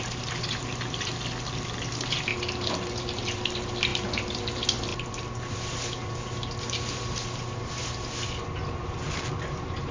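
Bakery kitchen work sounds: a light, watery crackle with small irregular clicks over a steady machine hum.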